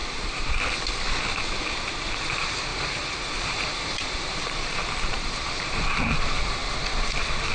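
Sea surf washing over a rocky reef shore, with wind buffeting the microphone and a louder rush about five and a half seconds in. A few sharp clicks come from handling the telescopic fishing pole and line.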